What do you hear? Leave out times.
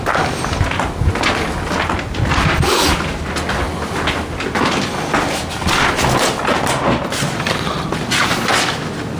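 Footsteps and an irregular run of clicks, knocks and rattles as a house's front door is opened and walked through.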